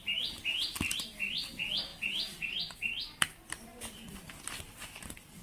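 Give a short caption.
A bird chirping in the background.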